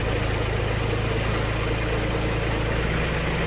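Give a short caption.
Old New Holland tractor's engine running steadily, with a few sharp knocks along the way.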